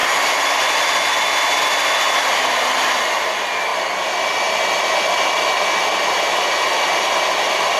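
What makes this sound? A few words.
magnetic drill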